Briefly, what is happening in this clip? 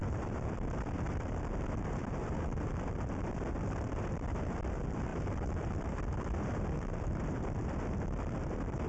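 Wind rushing over the microphone of a camera on a moving motorcycle at road speed, a loud, steady rush of noise with no clear engine note above it.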